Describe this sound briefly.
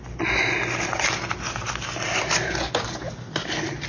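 Banknotes being handled and counted by hand: faint rustling and crinkling of the notes.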